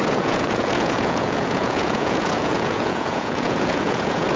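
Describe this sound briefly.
Train running along the track, heard at an open coach window: a steady rush of wheel and rail noise mixed with wind blowing past.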